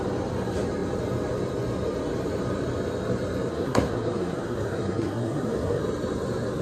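Steady running noise of an air conditioner in a small room, with one sharp click about four seconds in.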